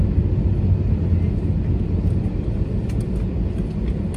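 Steady low cabin rumble of an Airbus A321neo taxiing, heard from inside the cabin: its CFM LEAP-1A engines at taxi power and the airframe rolling along the taxiway, with a few faint clicks.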